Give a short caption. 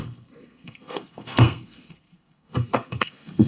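Irregular knocks, clicks and light rattles of a Bridgeport variable-speed head's adjustment assembly (plastic bearing block, worm shaft and chain) being handled on a wooden workbench and worked with pliers to get it open.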